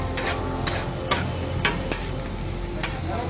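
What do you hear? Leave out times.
Egg kothu parotta sizzling on a flat iron griddle while metal spatula blades scrape, toss and chop it.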